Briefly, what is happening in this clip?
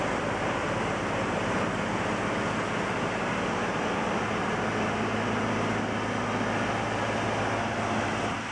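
DE15 diesel-hydraulic locomotive running as it pulls a train slowly past, a steady low engine hum under an even hiss.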